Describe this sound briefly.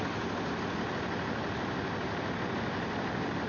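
A vehicle engine running steadily, with an even rumble and hiss that does not change.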